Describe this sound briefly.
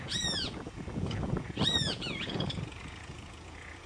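A bird gives three high arching squealing calls.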